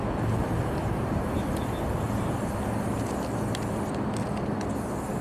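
Union Pearson Express diesel multiple-unit train pulling away, heard as a steady low engine drone and rumble over the yard's background noise, with a few faint clicks about three and a half seconds in.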